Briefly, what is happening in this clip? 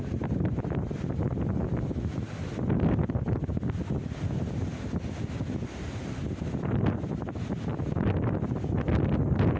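Wind gusting over the microphone in uneven surges, over the wash of sea waves breaking along the sea wall.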